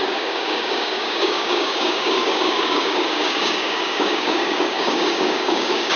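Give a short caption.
Container flatcars of a long freight train rolling past over yard tracks and points.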